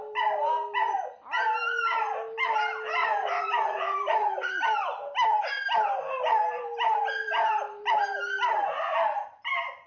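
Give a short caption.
Two dogs, a merle-and-white dog and a small black-and-tan dog, howling together.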